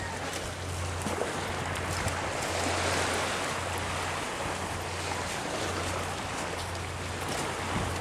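Small waves washing onto a pebbly shore, a steady hiss of surf, with a low hum underneath that drops out briefly a few times.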